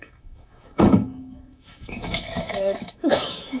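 A drinking glass set down on a table about a second in: one sharp knock with a short ring. Then paper rustling as a small folded slip is pulled out and unfolded, with soft voices.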